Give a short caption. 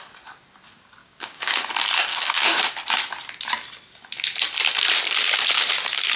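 Blind-box packaging crinkling and crumpling as it is handled and opened by hand. A few short rustles come first.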